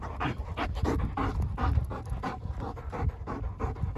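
German Shepherd panting hard and quickly, about three breaths a second, close to the microphone.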